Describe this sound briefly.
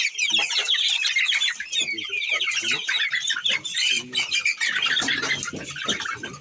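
A cage full of young chickens peeping and clucking without pause, many short high calls overlapping.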